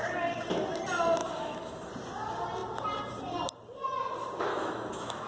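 Young children's high-pitched voices babbling and calling out in a large echoing room, with a few sharp taps around the middle.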